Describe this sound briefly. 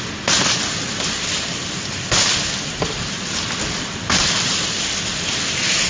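Machete chopping through ferns and grassy undergrowth.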